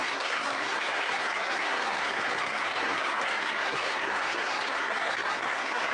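Audience applauding steadily; the applause cuts off suddenly near the end.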